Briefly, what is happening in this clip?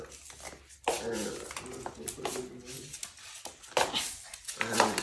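An Alaskan Klee Kai puppy growling in play in short low bouts while biting at a person's slippers, with light taps and clicks of feet and paws on a hard floor.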